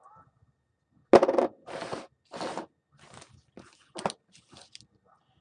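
Foil trading-card pack wrapper crinkling as it is handled, a run of crackly rustles, the first about a second and a half in the loudest.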